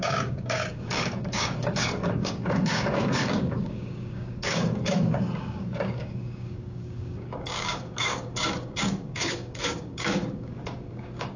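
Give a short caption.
Socket ratchet turning out the small-engine blower housing screws: a string of faint metallic clicks and scraping.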